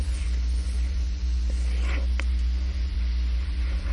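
Low, steady electrical mains hum on the audio line, with a few faint clicks.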